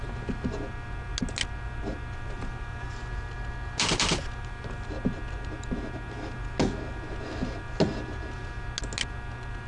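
Scattered clicks of computer keyboard keys and a mouse button, about nine in all, some in quick pairs, over a steady low hum.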